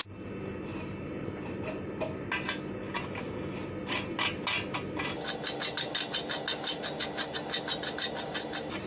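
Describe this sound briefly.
Angle grinder cutting sheet steel.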